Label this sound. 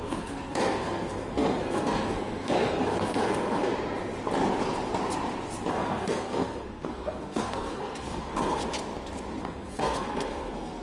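tennis ball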